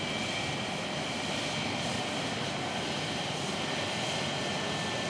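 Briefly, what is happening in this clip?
Airbus EC135 rescue helicopter's twin turbine engines running on the ground after landing, with the rotor noise and a steady high turbine whine.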